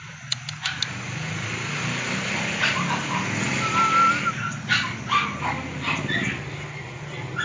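Shih Tzu puppies whimpering and yipping now and then, with one held whine about halfway through, over a steady low rumble.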